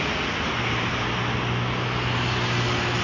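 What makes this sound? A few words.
bus engine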